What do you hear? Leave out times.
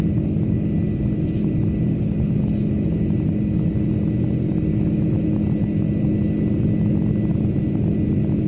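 Cabin noise of a Boeing 747-400 climbing after takeoff: its General Electric CF6-80C2 engines at climb power, heard inside the cabin as a steady drone with a low hum and a faint high tone.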